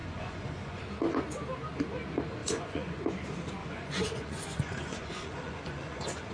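A baby sucking and smacking on a frozen fruit popsicle, giving a string of short wet clicks and smacks, the loudest a quick double one about a second in.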